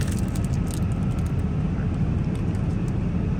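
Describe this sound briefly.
Steady low roar of an Airbus A350's cabin in flight, the engine and airflow noise heard from an economy seat.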